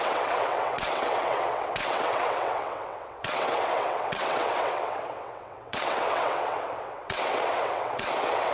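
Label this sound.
pistol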